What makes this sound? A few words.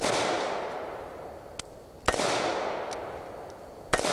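handgun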